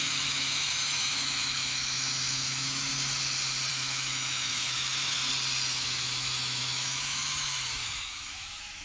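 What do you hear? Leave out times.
Electric angle grinder with a copper wire cup brush running steadily, its motor hum under the dense hiss of the spinning wires scrubbing rust off a steel reinforcing bar.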